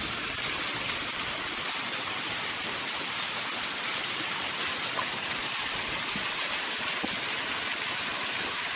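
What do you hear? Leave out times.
Small waterfall splashing.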